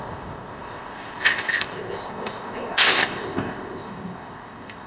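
Clutch pressure plate being fitted onto an engine's flywheel by hand, metal on metal: a short clatter of clicks about one and a half seconds in, then one loud sharp clank about three seconds in.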